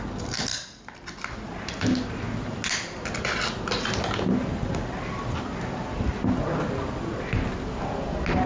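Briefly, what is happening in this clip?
Hands working the copper windings of an electric fan motor's stator: irregular clicks, scrapes and crinkling of wire, with a few sharper snaps among them.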